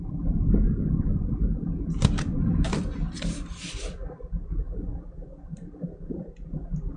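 Handling noise from a cardboard LP record jacket being held and turned close to a microphone: low rumbling bumps throughout, with a few short sliding, rustling swishes about two to four seconds in.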